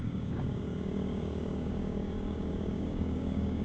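A Honda Sonic 150R motorcycle's single-cylinder engine running steadily while riding, holding an even engine speed.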